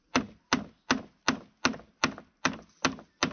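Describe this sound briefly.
Hammer driving nails into wooden door planks.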